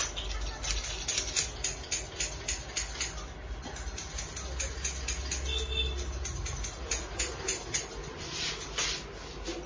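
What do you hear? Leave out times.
Barber's scissors snipping hair in runs of quick cuts, broken by brief pauses.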